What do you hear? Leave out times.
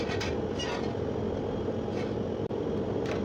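A gloved hand tapping and rubbing ceramic floor tiles down into their mortar bed.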